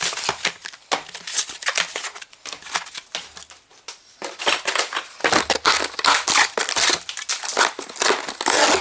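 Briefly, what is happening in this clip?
Packaging being torn open and crumpled while unpacking: cardboard and packing material rustling, crinkling and tearing, with irregular clicks and knocks.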